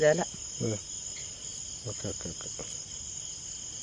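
Steady chorus of crickets and other insects, a shrill layered trill that holds on without a break.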